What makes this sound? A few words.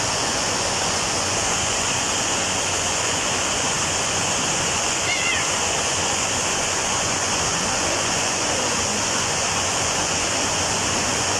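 background noise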